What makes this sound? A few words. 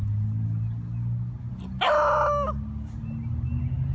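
animal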